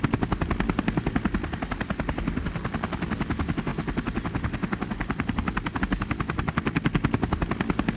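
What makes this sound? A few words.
rotor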